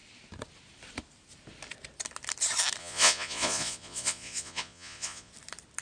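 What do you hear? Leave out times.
A foil Yu-Gi-Oh! The Lost Millennium booster pack wrapper being torn open and crinkled by hand, in two bouts.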